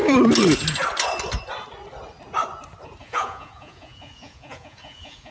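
A goat bleating, its loud cry falling in pitch and ending about half a second in. After that comes a quieter stretch, and near the end a fast, even run of soft short calls, about five a second.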